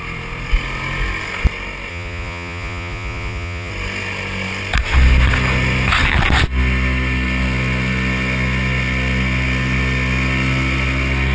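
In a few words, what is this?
outboard motor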